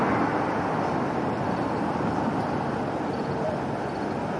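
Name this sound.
traffic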